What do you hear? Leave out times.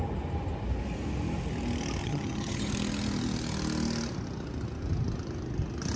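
City street traffic noise: a steady low rumble of road vehicles.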